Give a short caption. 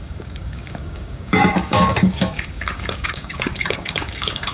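Poodle feeding from a stainless-steel bowl: a quick run of small clicks and clinks against the metal.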